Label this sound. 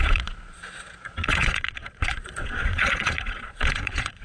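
RC car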